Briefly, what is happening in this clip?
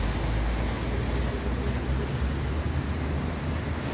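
Sea waves breaking and washing over concrete breakwater blocks, making a steady surf noise, with wind rumbling on the microphone.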